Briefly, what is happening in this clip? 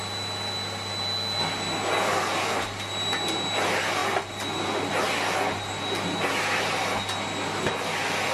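Miele Complete C3 bagged canister vacuum cleaner running on carpet: a steady high motor whine over a rush of suction air that swells and dips as the floor head is pushed back and forth.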